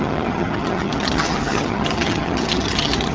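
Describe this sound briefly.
Crinkling of plastic protein-bar wrappers and rustling of a cardboard carton as the bars are pulled out and handled.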